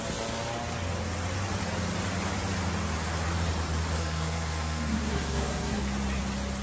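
Lada Niva engine pulling at low revs through muddy water, with the revs rising about four and a half seconds in. Tyres churn through mud and water under it.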